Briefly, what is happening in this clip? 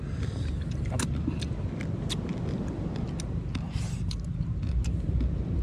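Cooked land crab shells being cracked and picked apart by hand during eating: irregular sharp clicks and small cracks, with some scraping and chewing, over a steady low rumble.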